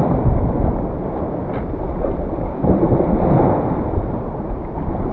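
Lake waves washing against a rocky shoreline, swelling twice, with wind rumbling on the microphone.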